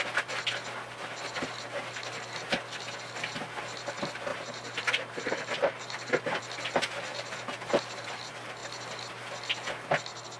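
Hands squeezing and working thick chocolate chip cookie dough in a plastic mixing bowl: soft irregular squishing with scattered knocks and scrapes, a few louder ones past the middle.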